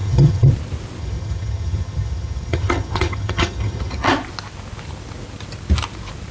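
Light knocks and clicks from handling angle grinder parts: the motor and metal gear head being set into a hard plastic handle half-shell. Two dull thumps about half a second in, then a handful of sharp clicks a little past the middle, one louder than the rest, and a last low knock near the end.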